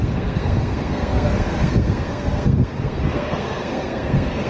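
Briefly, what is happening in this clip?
Jet engines of a Boeing 787-10 airliner at takeoff thrust through the takeoff roll and liftoff.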